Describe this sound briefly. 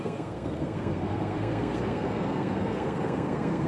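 Cat 432F backhoe loader's diesel engine running under load as it works dirt with its front bucket.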